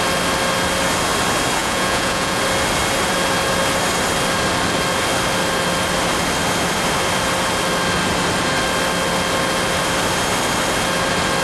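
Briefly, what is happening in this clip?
Go Discover FPV plane's motor and propeller running steadily in flight, a pitched whine under heavy rushing-air noise, as picked up by the plane's onboard camera.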